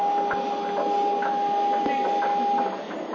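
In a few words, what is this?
departure buzzer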